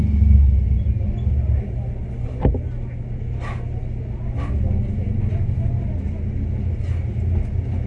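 Steady low background rumble, with one sharp click a little under two and a half seconds in and a few faint taps as the phone and tools are handled on the bench.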